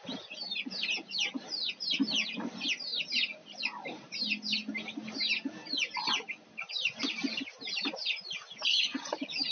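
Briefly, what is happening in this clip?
Chickens calling continuously.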